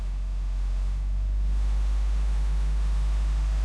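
Two 24-inch Sundown Audio ZV.5 subwoofers in one large ported box playing a loud, steady, very deep bass tone, with a rattling buzz from loose shop items and a sheet of chrome vinyl film shaken by the bass.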